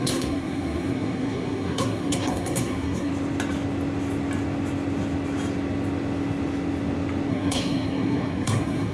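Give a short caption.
Stainless steel mixing bowls and a spatula clinking against each other and against a steel counter: scattered short, sharp clinks.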